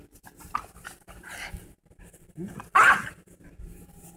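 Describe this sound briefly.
Small Yorkshire terriers barking while playing with a ball.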